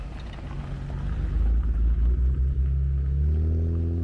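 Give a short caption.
Classic cars driving past one after another on a gravel road, each engine note swelling as a car approaches and fading as it goes by, about five passes in all.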